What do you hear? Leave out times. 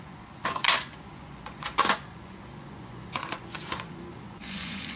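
A few sharp metallic clicks as small wire brush bits and a rotary tool handpiece are handled.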